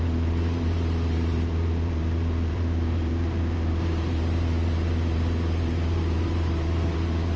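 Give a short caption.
Cessna 172's piston engine and propeller running steadily at takeoff power through the takeoff roll and initial climb, heard from inside the cabin as a loud, even drone with a deep hum.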